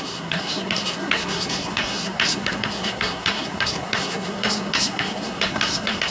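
Chalk writing on a chalkboard: a quick, irregular run of sharp taps and short scratches as the letters are written.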